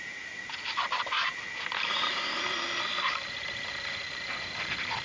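Clicks and scrapes of a camcorder being handled, loudest just before one and a half seconds in, then a whirring motor sound of about a second and a half as the lens zooms out. A faint steady high-pitched whine runs underneath.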